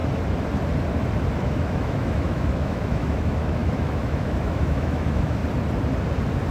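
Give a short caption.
Continuous low rushing of high river water pouring over a low dam and churning through the rapids below it, steady throughout.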